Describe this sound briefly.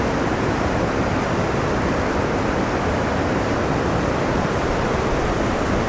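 Steady rush of creek water churning over a spillway and falls into whitewater.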